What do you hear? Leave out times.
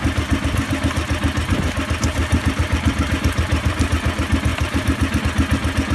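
Small fishing boat's engine running steadily under way, a rapid even pulsing, with water splashing along the hull.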